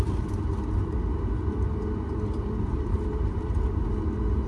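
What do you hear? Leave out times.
Steady low cabin rumble inside a Boeing 737 MAX 8 taxiing after landing, its CFM LEAP-1B engines at idle, with a few faint steady tones above the rumble.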